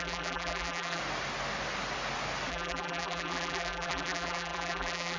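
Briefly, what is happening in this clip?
Steady rush of a mountain waterfall: water pouring down a rock face and sheeting across a sloping rock slab into a pool, an even hiss with no breaks.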